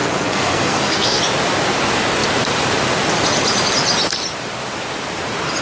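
Garden ambience: a steady outdoor hiss with a few faint, high bird chirps scattered through it. A single sharp click comes about four seconds in, after which the background hiss is a little quieter.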